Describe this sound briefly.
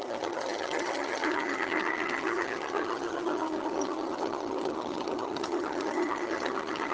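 Toy Christmas train running on its track.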